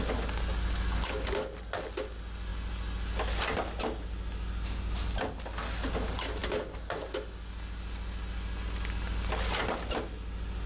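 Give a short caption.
APAI Autocard HS heat seal header card machine running.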